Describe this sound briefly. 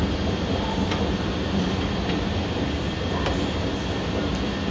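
Heathrow Terminal 5 Transit driverless shuttle car, heard from inside: a steady low rumble and hum with a few faint high ticks.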